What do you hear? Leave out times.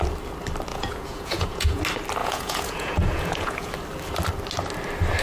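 Cloud slime (pink slime mixed with instant snow) being squeezed and kneaded by hand in a glass bowl: a quiet, irregular crackling of many small clicks and squishes, with a few sharper pops.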